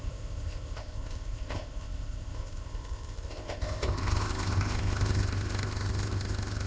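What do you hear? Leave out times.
Engine running steadily under a wavering whine while a hydraulic crane on an ATV timber trailer lifts a log.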